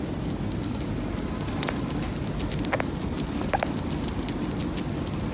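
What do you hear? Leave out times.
Sugar glider chewing a large cockroach: sparse, crisp crunching clicks at irregular intervals over a steady low background noise.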